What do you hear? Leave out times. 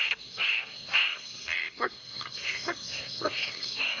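Tropical rainforest chorus.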